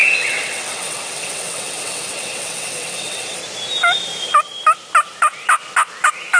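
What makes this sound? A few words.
wild turkey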